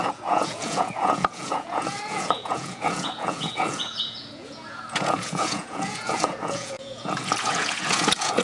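Stone roller grinding onion on a flat stone slab (shil-nora): repeated scraping and knocking strokes of stone on stone. Near the end, water splashing in a bowl.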